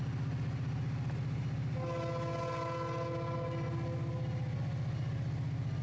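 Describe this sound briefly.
Diesel locomotive leading an iron-ore train, its engine running loud and steady with a fast low pulsing.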